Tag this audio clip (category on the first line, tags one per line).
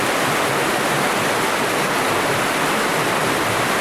Soundscapes > Nature
bank
bridge
cars
flowing
river
rocky
small
under
water